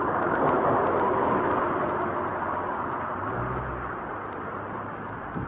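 Street traffic noise: a passing car's tyre and engine noise that swells about a second in and slowly fades away.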